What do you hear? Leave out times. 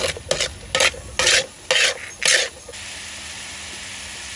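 Metal spatula scraping and stirring a shrimp-paste chili sauce in a metal wok, about a dozen quick strokes.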